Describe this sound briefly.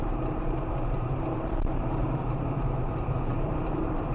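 Car engine and tyre noise heard from inside the cabin while driving fast; the engine note climbs slowly and drops back a couple of times.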